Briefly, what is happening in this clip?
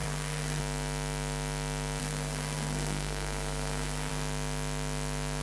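Steady electrical mains hum with faint hiss, a low buzz with many evenly spaced overtones that does not change.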